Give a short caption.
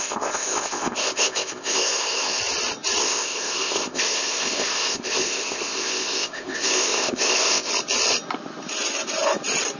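Wood being turned on a large lathe: a steady scraping hiss of a tool against the spinning wood, broken by many short clicks.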